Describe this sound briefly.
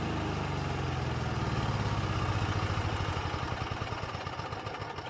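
Cummins Onan QG 4000 RV generator's single-cylinder OHV gasoline engine running.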